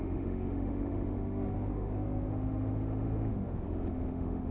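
Motorcycle engine running steadily under the rider at low road speed. Its pitch drops briefly about three and a half seconds in, then holds steady again.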